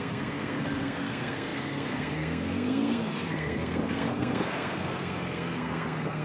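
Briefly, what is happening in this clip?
Motorcycle engines idling.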